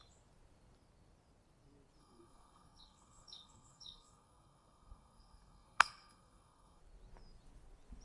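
A bird calling in short runs of three or four quick high notes, and about five and a half seconds in, a single sharp crack of a park golf club striking the ball.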